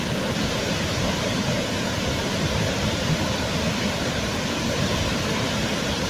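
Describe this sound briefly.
Wide waterfall in full flow: water pouring over the ledge and crashing into the pool below, a steady, even rushing.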